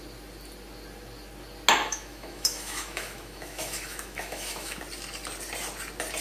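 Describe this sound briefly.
A spoon stirring chocolate waffle batter in a bowl, clinking and scraping against the bowl's side.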